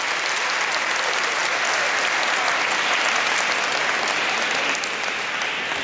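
Audience applauding, a dense steady patter of clapping that eases off slightly about five seconds in.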